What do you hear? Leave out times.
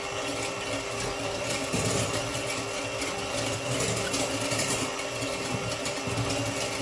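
Electric hand mixer running steadily, its beaters whisking a thin liquid cake batter in a glass bowl.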